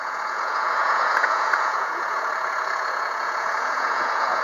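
Wildland fire engine's diesel engine running steadily at idle.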